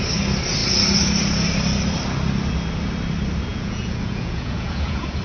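A distant engine droning steadily, louder about a second in and then slowly fading.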